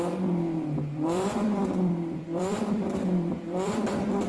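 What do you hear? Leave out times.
Daihatsu Terios engine blipped through an aftermarket exhaust header and SVG resonator: repeated short revs that rise and fall.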